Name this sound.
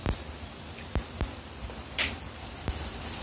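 clicks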